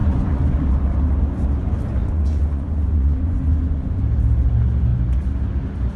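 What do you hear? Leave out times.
Street ambience dominated by a steady low rumble, with the hum of a motor vehicle engine rising and falling in it.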